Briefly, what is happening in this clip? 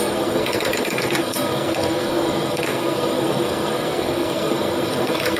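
Utensils clicking and tapping against a glass plate as ground pork is spread and pressed onto a flattened roasted eggplant.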